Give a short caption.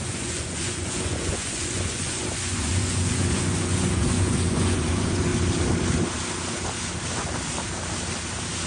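A motorboat's engine runs steadily under wind buffeting the microphone and water rushing past the hull.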